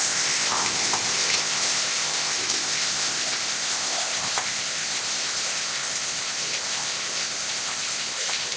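Steady rain falling: an even, unchanging hiss of rain on wet ground.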